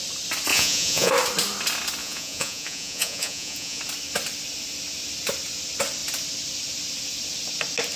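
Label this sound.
clicks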